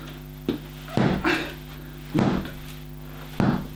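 Three thumps about a second apart, with a fainter knock before the first: tennis balls on a string, swung as an improvised flail, striking a punching bag.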